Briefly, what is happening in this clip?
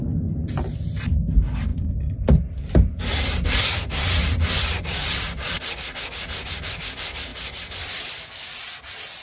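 Cast-iron sole of a Record No. 7 jointer plane rubbed back and forth on 120-grit sandpaper laid on glass, lapping the sole flat.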